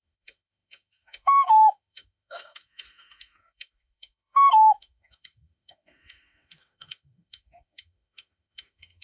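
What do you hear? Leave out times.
Trenkle 624 NU one-day mechanical cuckoo clock ticking steadily.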